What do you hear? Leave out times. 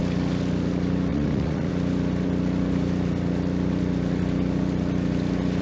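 Long-tail boat engine running steadily under way.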